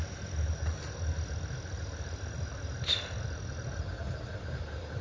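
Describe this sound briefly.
Night insects trilling.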